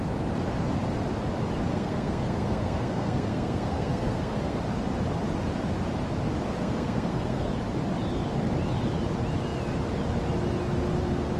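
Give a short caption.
Steady rush of flowing river water.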